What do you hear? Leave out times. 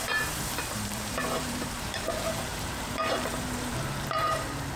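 Chopped lobster sizzling in a hot nonstick pan, with a plastic spatula stirring and scraping it against the pan in repeated sharp scrapes.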